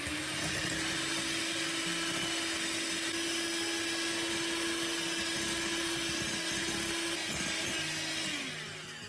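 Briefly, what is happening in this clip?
Electric hand mixer whisking egg whites and sugar into stiff-peak meringue in a glass bowl. After a short click.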